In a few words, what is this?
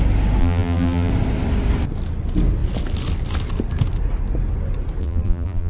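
wind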